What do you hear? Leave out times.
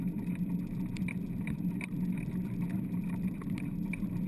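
Steady rumble of a dog-pulled rig rolling over wet beach sand, heard through a camera mounted on the rig frame, with light rattles and clicks scattered throughout.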